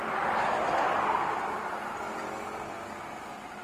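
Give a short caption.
A vehicle passing on the road.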